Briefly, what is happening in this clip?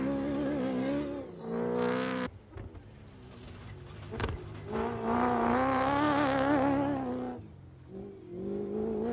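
Cross-country rally race trucks driving past at speed on dirt tracks, their engines revving hard. The pitch climbs through the gears and drops as each truck passes; there are several separate passes.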